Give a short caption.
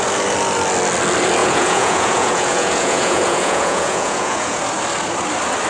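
Several stock race cars' engines running around a dirt oval track, with pitch rising and falling as cars pass and accelerate.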